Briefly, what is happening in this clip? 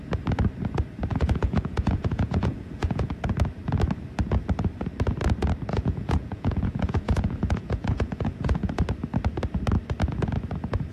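Fireworks display in full finale.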